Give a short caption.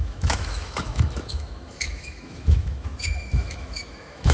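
Badminton rally.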